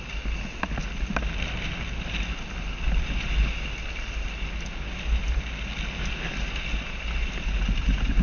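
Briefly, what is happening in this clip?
Wind buffeting a helmet-mounted GoPro in its housing during a mountain-bike ride, with a rumble that swells and fades and the small rattles of the bike over rough trail.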